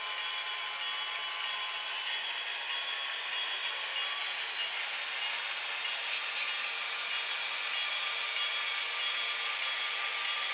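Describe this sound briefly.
DCC sound decoder in an H0-scale model diesel locomotive playing diesel engine sound through its small speaker as the model moves off slowly: a steady, thin mechanical rumble with no bass.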